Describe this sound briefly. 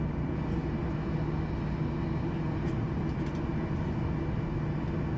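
Steady cabin drone inside a Boeing 737-800 on the ground before takeoff: engine and air-conditioning noise with two steady low hums under an even rush, holding level without change.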